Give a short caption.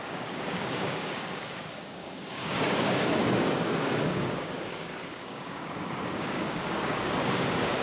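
Sea waves washing in.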